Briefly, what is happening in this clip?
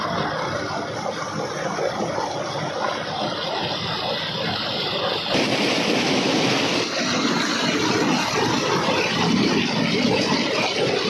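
Tubewell water gushing from a large outlet pipe into a concrete tank.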